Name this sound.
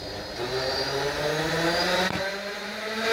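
drone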